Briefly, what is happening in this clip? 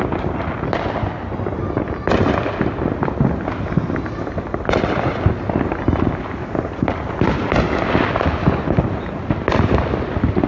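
Fireworks going off.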